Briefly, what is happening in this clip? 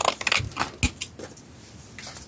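Scissors cutting a printed photo: about five short runs of quick snips, with pauses between them.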